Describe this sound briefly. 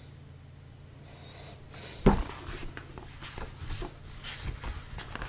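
Paper pages of a hardcover book rustling and flapping as it is handled and leafed through.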